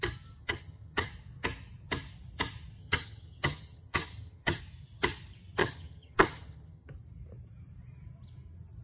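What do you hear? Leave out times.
Hammer blows on the wooden poles of a frame: a run of about nine sharp strikes, a short pause.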